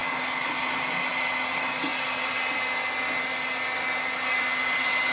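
Electric heat gun blowing steadily, its fan motor running with a steady high whine over the rush of air, heating a plastic bumper to soften it for reshaping.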